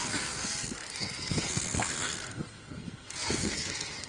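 Spinning reel being cranked to wind in line against a hooked fish, its gears clicking in a rapid ratcheting run. There is a brief pause a little past halfway.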